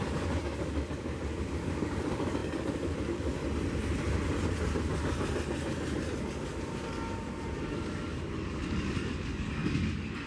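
Freight cars (boxcars and gondolas) rolling past close by: a steady rumble and clatter of steel wheels on the rails.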